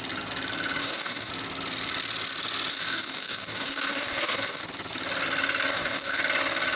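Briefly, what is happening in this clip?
Gouge cutting a spinning pear bowl on a wood lathe: a steady hiss of shavings being cut, swelling louder over several passes, above the lathe motor's hum.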